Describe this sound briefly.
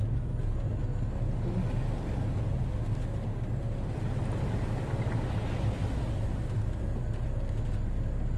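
Vehicle engine running and tyres on a wet road, heard from inside the cabin: a steady low drone.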